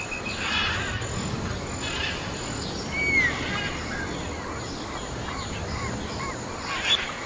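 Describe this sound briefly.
Birds chirping and calling, with scattered short chirps and sweeping notes.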